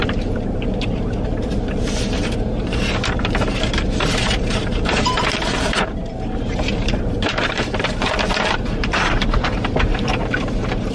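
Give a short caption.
Brown paper takeout bag rustling and crinkling in spells as it is handled and searched, over a steady low hum inside the vehicle.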